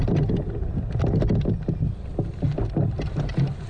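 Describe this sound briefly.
Old Town Camper canoe hull scraping and sliding over dead grass and reeds as it is pushed off the bank toward the water.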